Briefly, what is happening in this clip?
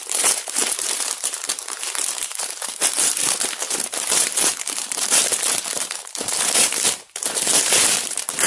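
Clear plastic packaging around bags of diamond painting drills crinkling and crackling as it is handled and unwrapped.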